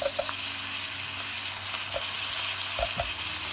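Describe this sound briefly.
Minced meat frying in a pan with a steady sizzle. Diced tomatoes are tipped in from a wooden board.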